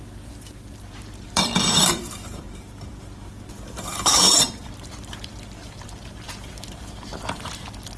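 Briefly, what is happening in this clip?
A wooden spoon stirring soup in a stainless steel pot, knocking and scraping against the pot's side in a few strokes.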